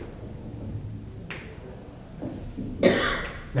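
Chalk on a chalkboard as curved lines are drawn: a light tap about one and a half seconds in, then a louder, short scratchy stroke about three seconds in. A man starts speaking at the very end.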